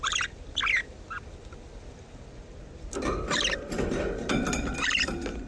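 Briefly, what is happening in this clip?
Budgerigars chirping and chattering: single sharp chirps between several longer bursts of warbling.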